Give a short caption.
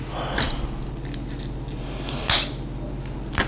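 Close-miked eating sounds: chewing, and irregular clicks and cracks of boiled shellfish shells being broken and peeled by hand, with a few sharper snaps among them.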